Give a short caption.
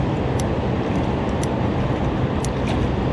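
Steady rush of river current with a low hum underneath.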